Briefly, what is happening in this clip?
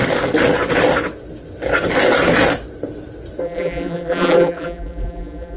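Slotted wooden spatula scraping and pressing against a cast-iron skillet, mashing flour into melted butter to make a roux. The sound is irregular scrapes and taps with short pauses between them.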